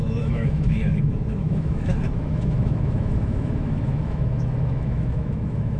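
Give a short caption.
Chevrolet Corvair's rear-mounted air-cooled flat-six heard from inside the cabin on the move, a steady engine note with road noise.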